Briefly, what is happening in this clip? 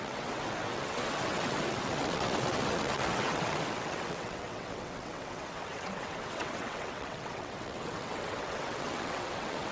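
Ocean surf washing on the shore.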